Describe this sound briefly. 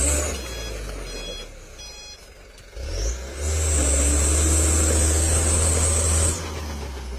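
Loaded light dump truck's diesel engine working as it crawls over a rough, potholed dirt road.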